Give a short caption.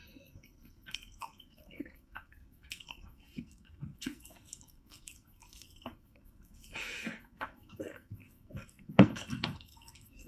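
Close-miked eating sounds: wet chewing and lip smacks of a mouthful of rice and curry, with scattered sharp clicks and squishes.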